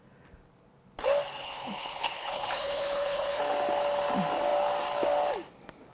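Handheld stick blender mixing lotion in a glass jug: after about a second of near silence the motor starts and runs with a steady whine, growing a little louder, then spins down with a falling pitch just before the end.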